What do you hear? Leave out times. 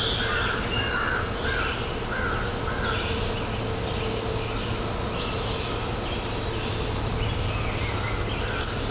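Forest birds singing and calling, many short chirps and whistles.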